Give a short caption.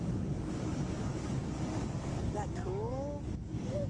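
Airliner cabin noise just after takeoff: a steady, loud, low rumble from the jet engines and airflow as the plane climbs.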